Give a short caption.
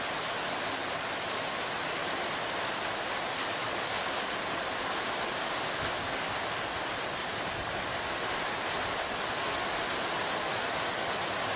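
Heavy rain falling steadily, a dense even hiss of drops on leaves.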